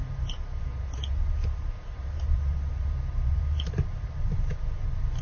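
A handful of faint, irregularly spaced clicks from a computer mouse and keyboard over a low, steady hum.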